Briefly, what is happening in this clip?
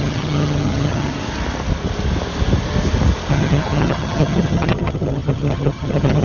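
Motorcycle engine running while riding, with wind buffeting the microphone.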